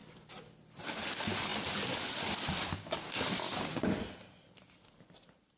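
Loud rustling and rubbing handling noise with a few knocks, starting about a second in and lasting about three and a half seconds.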